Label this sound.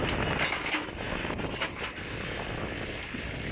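tractor engine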